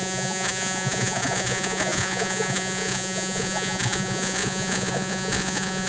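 High-pressure washer running steadily: a constant motor-and-pump drone under the hiss of water jets spraying a rally car's bodywork.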